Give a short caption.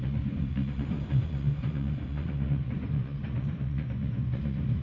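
Commuter train running, heard from inside a passenger car: a steady low rumble of wheels on rails with many small clicks and rattles throughout.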